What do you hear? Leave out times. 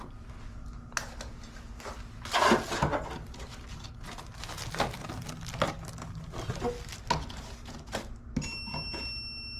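Light clicks and knocks of tools being handled.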